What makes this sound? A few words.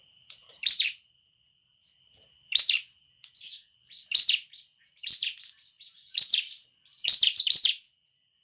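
prinia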